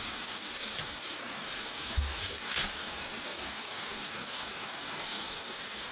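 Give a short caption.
Steady high-pitched insect drone from the surrounding forest.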